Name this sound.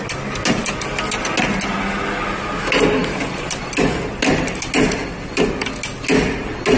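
ratchet wrench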